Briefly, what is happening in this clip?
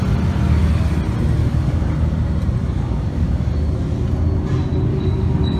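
Massey Ferguson 398's turbocharged Perkins diesel engine idling steadily, a low even rumble.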